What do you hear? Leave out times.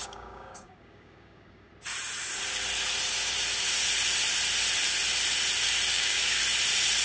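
Airbrush spraying bright red paint: three short puffs of air.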